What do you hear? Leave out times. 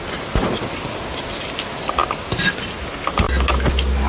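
Clay bricks being pressed and tapped into wet cement mortar by hand, with scattered light knocks, clicks and gritty scraping at irregular intervals.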